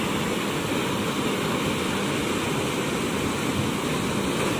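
Canal water rushing steadily through the channel under a concrete bridge, a constant unbroken rush with no let-up.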